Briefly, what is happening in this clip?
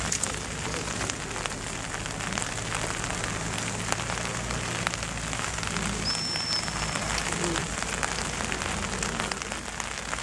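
Steady rain pattering, with many small drop ticks, over a faint low hum.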